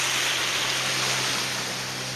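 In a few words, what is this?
waves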